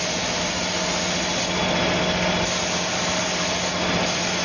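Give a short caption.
Automatic spray-painting machine running with a steady mechanical hum.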